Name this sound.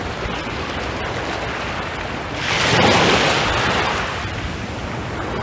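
ocean waves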